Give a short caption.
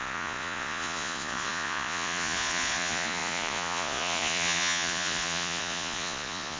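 City buses and traffic driving by.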